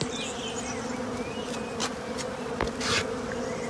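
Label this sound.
insect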